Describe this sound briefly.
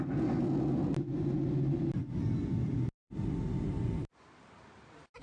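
Steady low rumble of a jet airliner in flight, heard from inside the cabin, cut into short clips.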